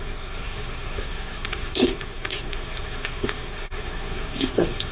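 Scattered small clicks and taps of a kitchen knife and chestnuts against a wooden worktop as the chestnut shells are slit, the two loudest about two seconds in, half a second apart.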